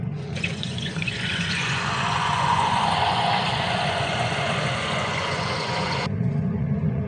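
A kitchen tap runs into a small non-stick saucepan at a stainless-steel sink, filling it with water. The rush of water grows in the middle, and the flow stops about a second before the end.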